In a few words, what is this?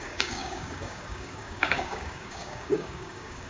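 eating noises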